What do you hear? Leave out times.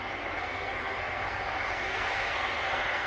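Airbus A330-743L Beluga XL's twin Rolls-Royce Trent 700 turbofans running at taxi power, a steady whine over rushing noise that swells and eases a few times as the aircraft rolls past and turns away.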